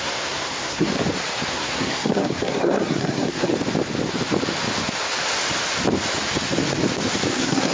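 Gusty wind blowing across the microphone, a steady rush with irregular stronger gusts, ahead of a monsoon thunderstorm.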